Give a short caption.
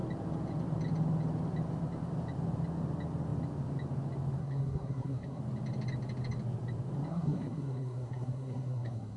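A box truck's engine running inside the cab while driving, with road noise.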